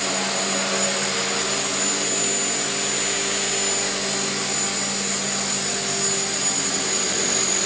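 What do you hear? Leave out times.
450-size radio-controlled helicopter spooling up and hovering.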